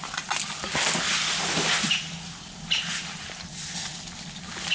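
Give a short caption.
Tea being poured from a soot-blackened kettle into small glasses, in several pours, with a few sharp glass clinks in between.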